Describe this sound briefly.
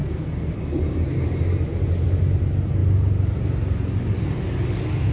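Road traffic.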